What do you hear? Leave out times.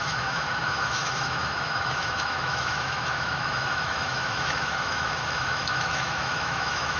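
Liquid poured in a steady thin stream into a pot of raw vegetables and bulgogi beef.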